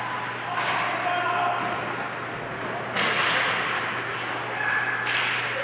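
Ice hockey play in a rink: skate blades scrape the ice in two sudden hissing bursts, one a little past halfway and one near the end. There is a knock about half a second in and faint shouts from players, over a steady low hum of the arena.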